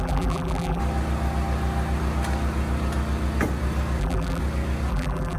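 An engine running steadily at idle, a deep hum with an even throb. Two short sharp clicks about a second apart come near the middle.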